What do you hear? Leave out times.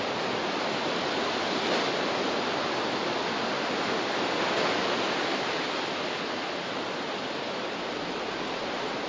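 Ocean surf washing onto a sandy beach: a steady rushing of breaking waves.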